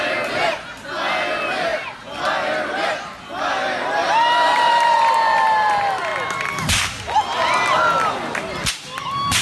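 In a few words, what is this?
whip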